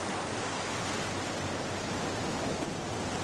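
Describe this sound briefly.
Ocean surf breaking and washing over rocks along the shore, a steady loud rushing.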